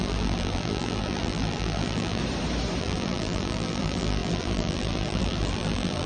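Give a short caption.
A steady rushing noise, even and unbroken, with a faint low hum beneath it.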